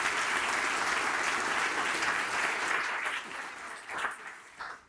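Audience applauding. The clapping holds steady, then thins to a few scattered claps and dies away over the last couple of seconds.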